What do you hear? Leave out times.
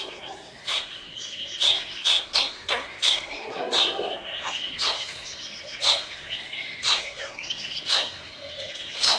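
Nile crocodile hatchlings calling from the nest.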